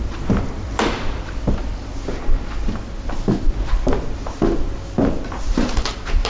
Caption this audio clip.
Sound effects > Human sounds and actions
Footsteps ascending the stairs in the library of the Faculty of Arts and Humanities at the University of Porto. Recorded with a Tascam DR-40X."
library, strair